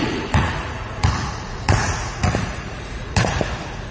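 Basketball being dribbled on a hardwood court floor: a string of single bounces, about one every half to three-quarters of a second.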